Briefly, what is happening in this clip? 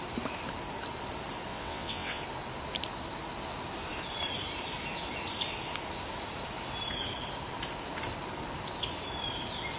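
Steady high-pitched drone of an insect chorus in the woods, with scattered short rising chirps, likely from birds, coming and going over it.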